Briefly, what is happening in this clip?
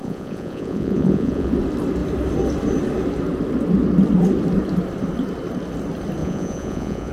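Water from a stone fountain's spouts splashing steadily into its basin.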